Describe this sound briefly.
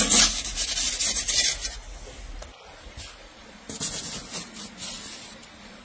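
Perforated metal pizza peel scraping across the floured floor of a wood-fired oven as a loaf of bread is slid in and off it. There are two scrapes.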